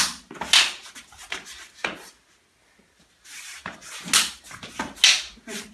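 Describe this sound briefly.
Rattan sticks clacking and hands slapping during a stick strike-and-disarm drill: sharp wooden knocks in three quick clusters separated by short pauses.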